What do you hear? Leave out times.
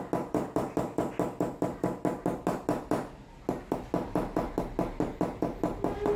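Small hammer tapping rapidly on the steel jaws of a cuticle nipper laid on a hammer head used as an anvil.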